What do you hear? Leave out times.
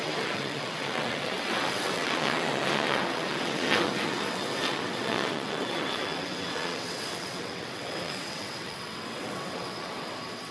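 Boeing 737-800's CFM56-7B turbofan engines spooling up to go-around thrust after a hard bounce on landing.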